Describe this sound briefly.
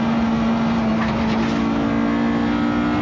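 Honda B18C 1.8-litre DOHC VTEC four-cylinder in a Civic EF race car, heard from inside the cabin at high revs.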